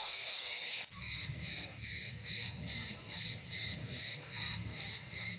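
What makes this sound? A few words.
cicada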